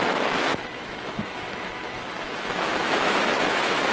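Rushing wind noise on a camcorder microphone outdoors in the snow, broken off abruptly with a click less than a second in where the recording stops and restarts, then swelling up again toward the end.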